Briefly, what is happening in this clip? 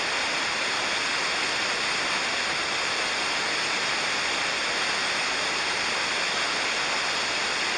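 Waterfall rushing: a steady, unbroken wash of falling water, with no change through the whole stretch.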